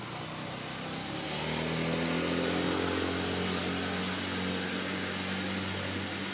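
A motor vehicle's engine passing nearby: a low hum that comes in and rises slightly in pitch, then holds steady for several seconds. A couple of faint, short high chirps are heard over it.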